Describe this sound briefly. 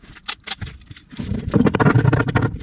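Brass compression fittings and hand tools clinking and scraping in repeated bursts with short pauses, as a tee and fittings are worked onto copper pipe.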